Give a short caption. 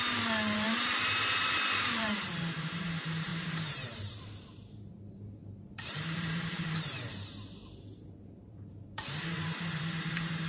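Homemade CNC machine running with its 775 DC motor spindle, a steady motorised whir whose pitch steps up and falls back again and again as the machine works.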